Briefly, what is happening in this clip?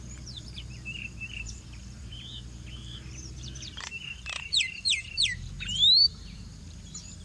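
Outdoor ambience of small birds chirping and calling over a steady high insect drone and a low hum.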